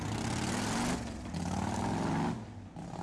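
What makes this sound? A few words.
motorcycle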